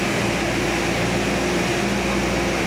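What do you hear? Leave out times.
Steady, loud roar of a regenerative aluminium melting furnace running, its gas burners and combustion-air blowers going without a break, with a constant hum underneath.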